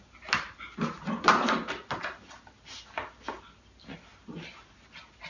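Small dog making a string of short growling and whimpering noises in play-fighting with a kitten, not a real fight; the loudest cluster comes about half a second in, followed by quieter sounds about every half second.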